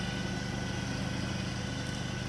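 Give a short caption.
John Deere F725 front-deck riding mower running steadily while being driven across the grass, its engine note carrying a thin steady whine above it.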